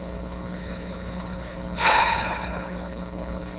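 Steady electrical mains hum with a short breathy rush of noise lasting about a second, just past the middle.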